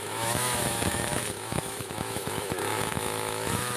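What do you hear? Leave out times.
Backpack brush cutter with a modified Koshi 63cc two-stroke engine running continuously while its line head cuts through thick grass. The engine pitch wavers up and down as it meets the grass. The throttle is held back from full because the flexible drive hose would be damaged if it were pressed hard.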